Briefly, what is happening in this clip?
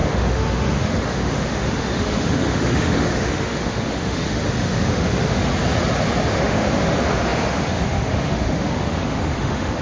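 Small sea waves breaking and washing up a sandy beach.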